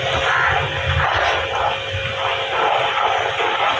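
Wooden spatula stirring thick, bubbling pickle masala in a nonstick pan, with soft, irregular scrapes and sizzles. A faint steady hum runs underneath.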